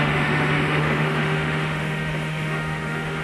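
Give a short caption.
Small boat's outboard motor running at speed with a steady pitch, fading as the boat pulls away across the water.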